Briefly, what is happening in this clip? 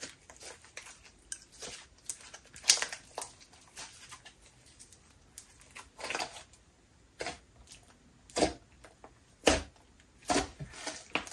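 Slime being kneaded and stretched by hand, giving faint, irregular sticky pops and crackles, some in quick clusters.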